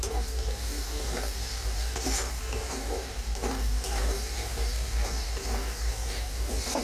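A metal spatula stirring and scraping a thick spiced yogurt masala around a metal kadai, with irregular scrapes and taps about once a second. Under it runs a steady frying sizzle from the paste cooking in oil.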